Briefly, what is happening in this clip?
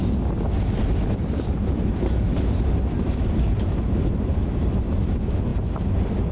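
A freight train of tank wagons running along the track, heard from on board: a steady loud rumble of wheels on rail, with scattered clicks.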